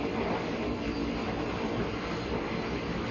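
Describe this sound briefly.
Steady rumble of a KRL electric commuter train running along the line, heard from inside the carriage.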